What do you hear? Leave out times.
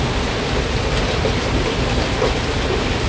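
Light rain falling: a steady hiss with faint scattered pattering.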